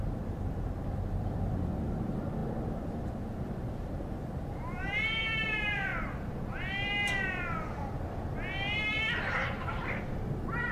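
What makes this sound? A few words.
cat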